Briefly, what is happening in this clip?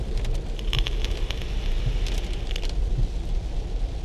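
Car cabin noise while driving: a steady low road and engine rumble with a faint hum, and scattered light ticks in small clusters.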